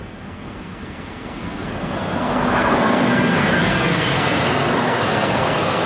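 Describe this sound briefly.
Airbus A319 airliner on final approach flying low overhead.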